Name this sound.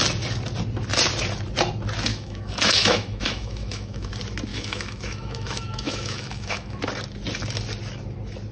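slime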